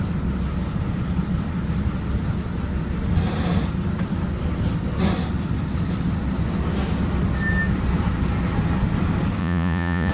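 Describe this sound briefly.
Bus diesel engine running at low speed, heard inside the cabin.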